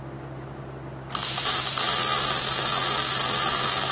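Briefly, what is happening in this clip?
MIG welding arc from a Miller CP-300 constant-voltage DC welder, joining a steel rod eye back onto a hydraulic cylinder rod.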